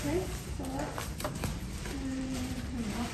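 Low voices talking in the background, with a few sharp crackles of crumpled newspaper being pulled out of a hollow clay head, about a second in.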